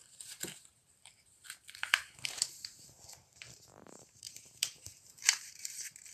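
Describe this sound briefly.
A sheet of paper being folded by hand and its creases pressed flat with the fingers on a wooden tabletop: irregular rustling and crinkling with short strokes as the fingertips run along the folds.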